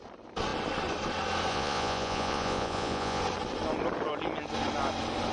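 Hero Passion single-cylinder motorcycle running at a steady cruising speed, with heavy wind rush on the microphone. The sound jumps sharply louder about half a second in.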